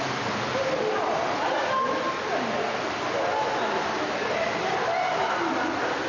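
Indoor swimming pool: many children's and adults' voices chattering over one another without a break, mixed with water splashing and sloshing around the swimmers.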